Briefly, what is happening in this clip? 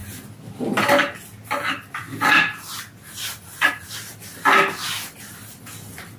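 Hands working over a bare wooden stair handrail: irregular short knocks and rubbing scrapes against the wood.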